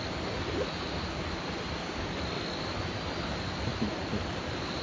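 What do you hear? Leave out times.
Steady rush of creek water with an insect trilling at one high, steady pitch.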